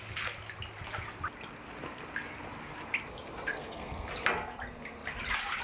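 Water splashing and dripping as a long-handled landing net is dipped and swept through a fish tank, with scattered small splashes and drips.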